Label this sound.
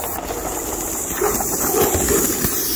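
steam locomotive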